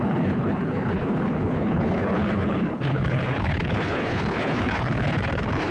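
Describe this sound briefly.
Aircraft engines droning loud over dense rushing noise on an old film soundtrack.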